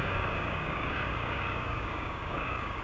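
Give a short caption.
Dual-sport motorcycle engine running steadily while riding, with wind and road noise.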